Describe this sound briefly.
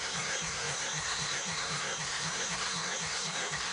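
Starter motor cranking a Hyundai 2.2 L D4HB diesel engine without it firing, with a fast, even beat from the compression strokes, for a compression test of the fourth cylinder.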